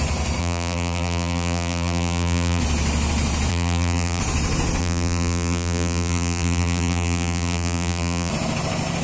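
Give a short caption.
Front-loading washing machine on its spin cycle with an unbalanced load.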